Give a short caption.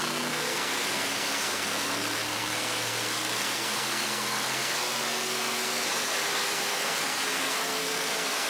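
427-cubic-inch LS V8 on an engine dyno making a wide-open-throttle pull to 6,400 RPM with 28 degrees of ignition timing.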